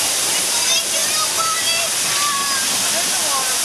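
Water falling from artificial rock waterfalls, a steady rush of water.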